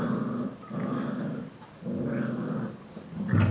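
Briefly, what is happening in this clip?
Puppies growling.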